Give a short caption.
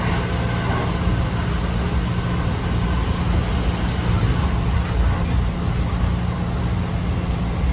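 Running noise heard inside a JR 211 series electric multiple-unit car at speed: a steady low rumble of wheels on rail with a constant low hum, and a few faint knocks now and then.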